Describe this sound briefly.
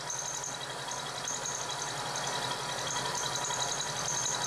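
End mill cutting metal in a vertical milling machine: a loud steady cutting noise with a high, wavering squeal.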